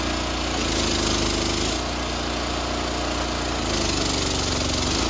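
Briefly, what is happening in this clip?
An engine running steadily at a constant speed.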